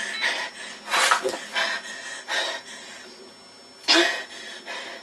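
A boy's breathing and huffing: several short, noisy breaths between quieter stretches, the loudest about a second in and again about four seconds in.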